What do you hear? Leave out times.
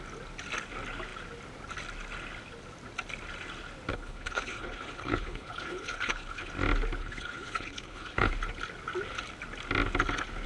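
Water rushing and splashing along the bow of a racing kayak under way, in uneven surges, picked up close to the hull.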